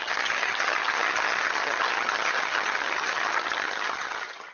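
Audience applauding, cutting off suddenly near the end.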